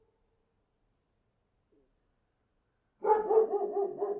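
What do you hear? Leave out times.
A dog barking.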